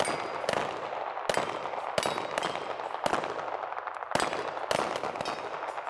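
Handguns firing a rapid, irregular string of shots, about a dozen, each with a short echo, mixed with the clang and ring of bullets hitting steel plate targets and knocking them down.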